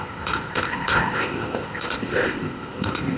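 Irregular light clicks from operating a computer while navigating a web page, about a dozen over the few seconds, some in quick pairs.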